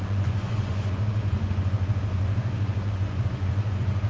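Steady low hum, like an appliance or mains hum, with a few faint light ticks over it.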